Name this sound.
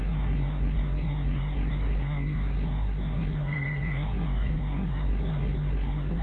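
electrical hum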